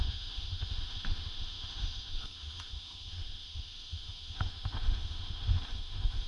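Mountain bike riding down a rocky trail, picked up by a bike-mounted camera: low rumbling and thumping as the tyres roll over rock, with frequent sharp knocks and rattles from the bike.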